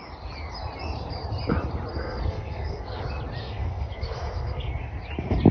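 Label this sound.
outdoor ambience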